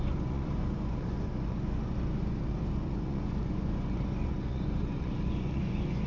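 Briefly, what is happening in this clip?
A steady low engine hum runs without a break, with faint voices in the background.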